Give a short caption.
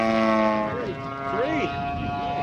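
The 3W 70cc petrol engine of a 1/5-scale RC SBD Dauntless model plane, running at speed as the plane flies past.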